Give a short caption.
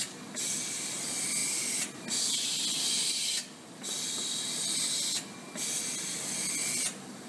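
Esatec Turbotec window patching machine running.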